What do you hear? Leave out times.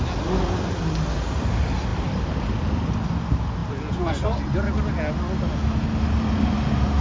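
City road traffic: cars driving past close by.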